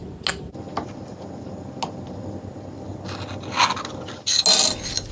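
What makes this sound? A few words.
cookware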